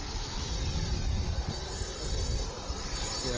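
Steady rumble and high whine of a parked jet aircraft's turbine running on the apron, with a faint voice starting near the end.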